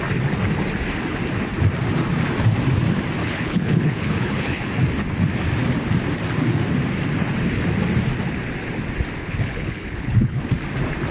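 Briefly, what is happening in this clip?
Sea waves washing against shoreline rocks, with wind buffeting the microphone in a steady low rumble.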